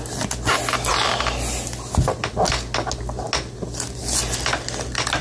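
A trading card in a soft plastic sleeve being slid into a rigid clear plastic toploader: light plastic rustling with irregular small clicks and taps, the sharpest about two to two and a half seconds in.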